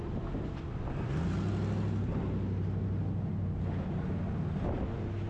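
Snowplow vehicle's engine running. About a second in it climbs in pitch, holds the higher revs for a few seconds, then eases back.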